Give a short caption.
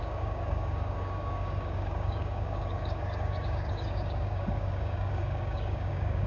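Low, steady rumble of Class 37 diesel locomotives heard from a distance.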